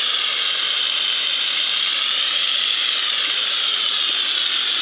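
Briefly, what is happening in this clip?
Water rushing past a GoFish underwater camera's housing as it moves on its line, heard as a hiss with a slowly shifting tone.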